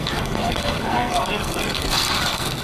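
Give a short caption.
Open-air ballfield sound: distant voices of players and spectators calling out now and then over a low steady rumble, with occasional sharp knocks.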